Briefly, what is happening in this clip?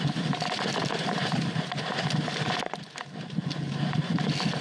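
Trek Full Stache 8 mountain bike ridden over a dirt trail: tyres rumbling on the ground, with frequent sharp clicks and rattles of the bike over bumps.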